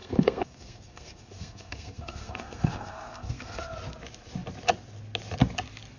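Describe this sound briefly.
Hands taking apart an old electric fan's plastic and metal parts: scattered clicks, knocks and rubbing.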